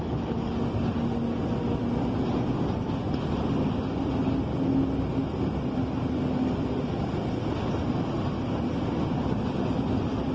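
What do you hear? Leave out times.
MTA S79 city bus driving, heard from inside the cabin: steady engine and road noise with a droning tone that slowly rises and falls as the bus speeds up and slows.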